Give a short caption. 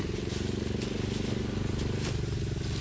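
Small 110cc single-cylinder engine of a Chinese youth ATV running steadily along a rough trail, with scattered clicks and rattles.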